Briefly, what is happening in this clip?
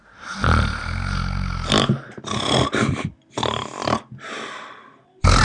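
A person snoring: several long, rattling snores with pauses between them.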